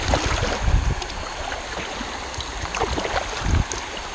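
Kayak paddles splashing and river water rushing while kayaks run a riffle, with a couple of low thumps, one about a second in and one near the end.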